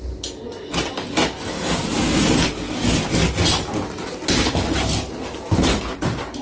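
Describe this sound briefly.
Irregular clicks, knocks and light clatter of objects being handled and set down, with some rustling in between.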